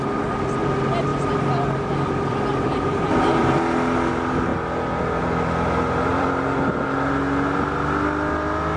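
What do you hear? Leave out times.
Mercury 115 outboard motor driving an aluminum boat.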